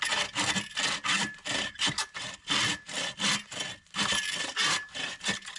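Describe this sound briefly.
A hand saw cutting through a piece of firewood with rapid back-and-forth strokes.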